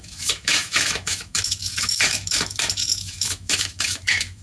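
A deck of tarot cards being shuffled by hand: a quick, uneven run of card flicks and taps, several a second.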